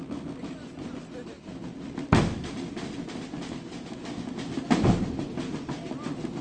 another cheaper street percussion band